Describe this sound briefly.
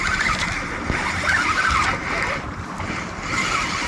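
Spinning reel being cranked steadily to bring in a hooked goldeye, a faint continuous whir with a few light ticks.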